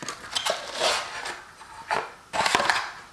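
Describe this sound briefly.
Cardboard and plastic packaging crinkling and rustling in short bursts as a frying pan is unwrapped and pulled from its box.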